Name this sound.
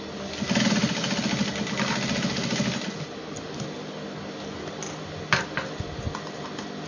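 sewing machine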